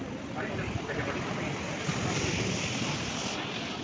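Small sea waves washing in over rocks at the shoreline: a steady wash of surf that grows a little louder about halfway through.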